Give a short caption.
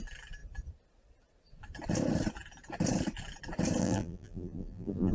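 Vintage Husqvarna two-stroke chainsaw being pull-started: about five short pulls on the starter cord, each with a brief sputter.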